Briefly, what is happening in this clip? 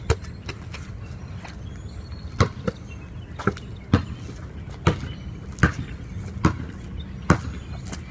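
Basketball dribbled on a concrete court.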